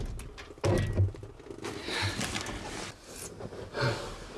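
A few dull thunks and knocks inside a pickup bed under a camper shell: one at the start, two close together about a second in, and another near four seconds in, with shuffling and rustling between them as gear is moved about.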